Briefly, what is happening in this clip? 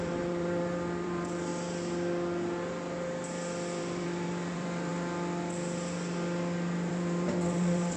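Hydraulic scrap metal baler's power unit, an electric motor driving the hydraulic pump, running with a steady hum.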